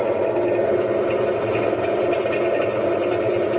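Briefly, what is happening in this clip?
Maytag top-load washer running in agitate with the agitator removed, making a loud, steady mechanical noise. The agitator shaft barely moves, the sign of a failing transmission.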